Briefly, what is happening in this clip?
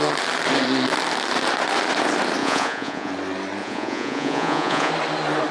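Rally car engine revving hard as it accelerates out of a corner.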